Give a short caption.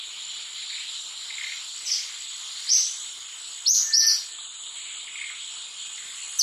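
Forest ambience.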